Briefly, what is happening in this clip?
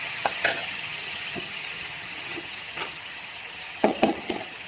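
Squid pieces sizzling in a hot steel wok, the sizzle slowly dying down.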